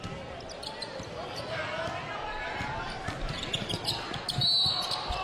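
Basketball being dribbled on a hardwood court, with short scattered bounces and sneaker squeaks over a steady murmur of a crowd in an arena. There is a brief, louder high squeak about four seconds in.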